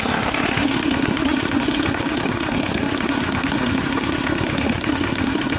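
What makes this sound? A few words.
diesel engine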